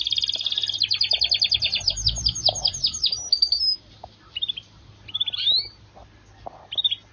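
A songbird singing a rapid run of high, repeated notes for about four seconds, the notes spacing out toward the end, followed by a few short separate chirps.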